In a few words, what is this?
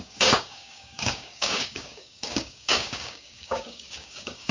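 rolling pin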